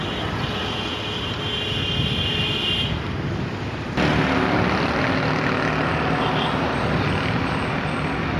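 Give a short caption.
Road traffic noise heard from a moving vehicle: a steady rush of engines, tyres and wind, with a motorcycle riding close alongside.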